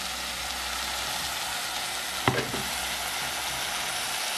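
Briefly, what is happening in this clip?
Chopped sukuma wiki (collard greens) sizzling as it fries with onions in a metal pot, a loud steady hiss with a few sharp knocks from the pot and utensils.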